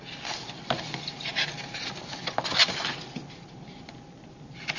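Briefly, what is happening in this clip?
Pages of a paperback picture book being opened and turned by hand.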